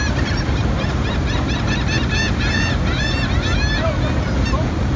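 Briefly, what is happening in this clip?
A steady wash of wind and river water.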